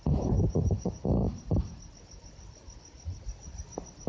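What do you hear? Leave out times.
A cricket chirping: a steady, high, evenly pulsed trill that never stops.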